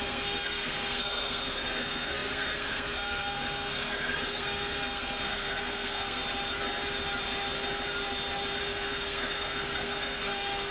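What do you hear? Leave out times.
Dirt Devil Quick Flip Pro cordless handheld vacuum running steadily on its bare suction nozzle, without the powered brush, as it is drawn over a carpeted dash mat: a steady motor whine over a rush of air.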